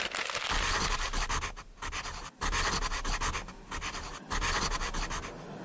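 Pencil scratching across paper in a run of sketching strokes, with short breaks between them.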